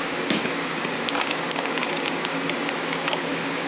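Light clicks and taps of two polymer-framed Walther PPQ pistols being handled and turned, about a dozen scattered clicks, over a steady room hum.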